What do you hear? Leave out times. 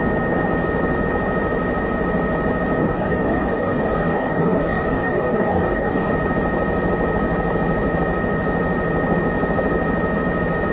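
Steady drone of a helicopter's engine and rotor, with a thin high whine held over it at an even level.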